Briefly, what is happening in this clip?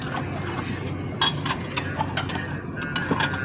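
Spoon and fork clinking against a ceramic bowl while eating noodles, a handful of separate sharp clinks over a steady low hum.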